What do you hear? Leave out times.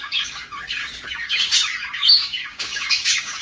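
A flock of budgerigars chattering.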